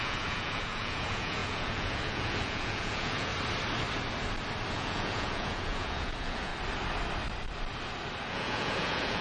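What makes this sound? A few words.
jet engine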